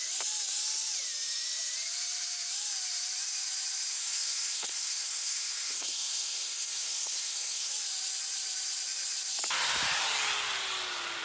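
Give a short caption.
Handheld angle grinder running with its disc against a steel sword blade: a steady hiss over a wavering motor whine.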